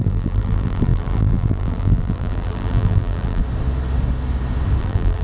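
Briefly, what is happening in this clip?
Wind rushing over the microphone of a motorcycle at highway speed, a steady low rumble with the engine droning underneath.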